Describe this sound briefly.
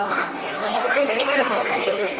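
A group of young children talking at once: overlapping chatter with no single voice standing out.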